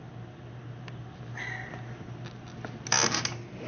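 Handling noise from the recording phone being shifted: a few scattered clicks and a loud rustling scrape about three seconds in, over a steady low hum.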